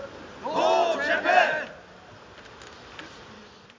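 A group of people shouting a slogan together in one short burst, about half a second in; then faint background noise that fades out near the end.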